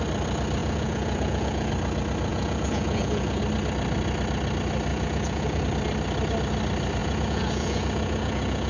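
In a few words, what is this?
vehicle engine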